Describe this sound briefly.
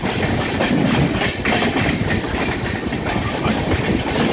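Passenger train coaches running at speed, wheels clattering over the rail joints.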